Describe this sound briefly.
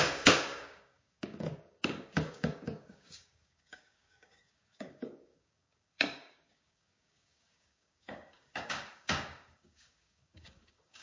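Hammer beating on a scrap wood block held against wooden crown molding, knocking the loose molding down into line.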